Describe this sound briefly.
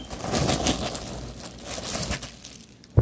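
Clear plastic poly bag crinkling and rustling as a T-shirt is pulled out of it and shaken loose.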